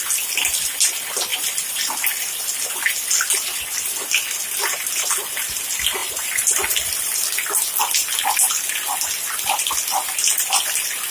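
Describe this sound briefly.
Steady rain, with water running off the edge of a corrugated roof and falling in many separate, irregular drips over a constant hiss.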